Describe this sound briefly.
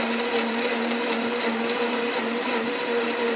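Electric blender running steadily at full speed: a loud, even motor hum over a dense churning noise, with no change in pitch.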